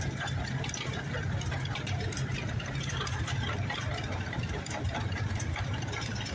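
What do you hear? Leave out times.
Vintage John Deere two-cylinder tractor engine running steadily at low speed as a John Deere 60 rolls past.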